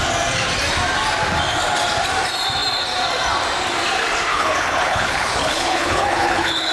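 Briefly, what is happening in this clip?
Live game sound of a basketball being dribbled and bounced on a hardwood court, with many short thuds, under indistinct shouting and chatter from players and spectators, echoing in a large gym.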